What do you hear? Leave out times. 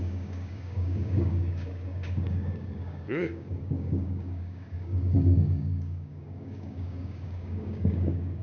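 Train passing on the tracks directly above a corrugated steel culvert underpass, heard from inside the pipe.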